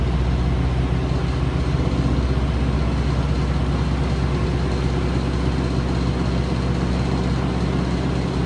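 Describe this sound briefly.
Electric motors and flywheels of a bench-top magnet-motor rig running with a steady mechanical hum.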